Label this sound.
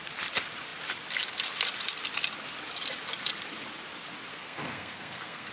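rain and river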